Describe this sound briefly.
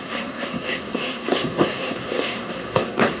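Paintbrush scratching and rubbing acrylic paint across a canvas panel in short back-and-forth strokes, blending the background. The strokes are faint.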